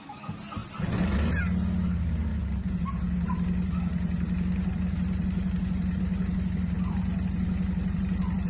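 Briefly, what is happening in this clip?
Stock exhaust of a 2018 Harley-Davidson Freewheeler trike.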